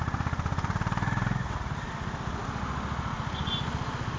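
Motorcycle engine running while riding in slow traffic, its exhaust pulsing evenly; it swells a little about a second in and eases back about two seconds in.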